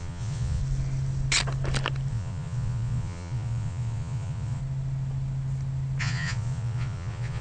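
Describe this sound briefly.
Smartphone camera shutter clicks while photographing the capacitor wiring.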